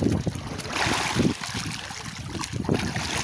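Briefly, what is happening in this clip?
Wind gusting across the microphone at sea, with waves washing against a small boat.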